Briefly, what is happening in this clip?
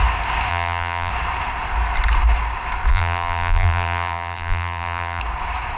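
Mountain bike descending a grassy hillside, heard from a helmet-mounted camera: tyres swishing through long grass and air rushing past, swelling and fading with speed.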